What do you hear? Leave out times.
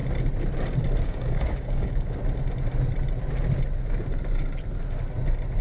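Fiat Tipo 1.9 turbodiesel driving on a snow-covered road, heard from inside the cabin: a steady low engine and road rumble.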